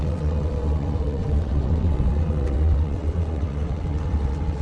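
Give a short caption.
Coach's diesel engine and road rumble heard from inside the passenger cabin while it drives.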